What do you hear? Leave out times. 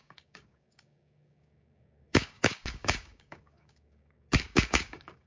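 Suppressed 9mm gunfire through a JK Armament Versax 155 suppressor.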